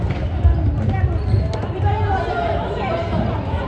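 Echoing sports-hall sound of a children's indoor football game: distant voices and shouts, with thuds of the ball and running feet on the wooden floor and a sharp knock from a kick about two-thirds of a second in.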